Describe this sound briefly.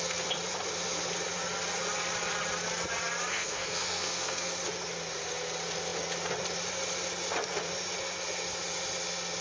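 Fiberpac 370B brash baler at work: the carrying forestry machine's diesel engine and hydraulics running steadily under load while the baler compresses brash into a bundle. Short knocks and squeals of wood and machinery come through the running noise.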